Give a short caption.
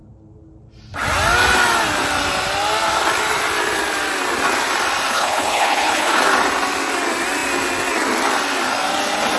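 Homelite 14-inch 9-amp electric chainsaw cutting through a fallen locust limb.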